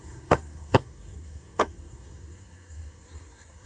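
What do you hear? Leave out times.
Wooden hive frames knocking and clacking against the wooden hive box as they are lifted out.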